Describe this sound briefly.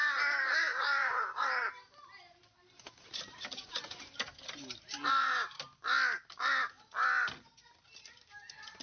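Pet crows cawing loudly in repeated bouts of harsh calls.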